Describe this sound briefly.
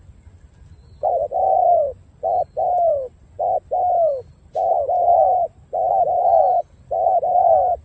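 Male spotted dove giving its bowing 'gù' coo.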